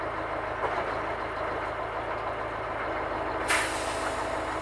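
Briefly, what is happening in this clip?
Diesel engine of a Scania loader-crane truck idling steadily while the crane's hydraulics work the boom.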